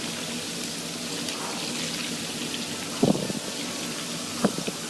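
Steady rush of water running into an ice-filled bathtub, with two short, louder noises about three and four and a half seconds in.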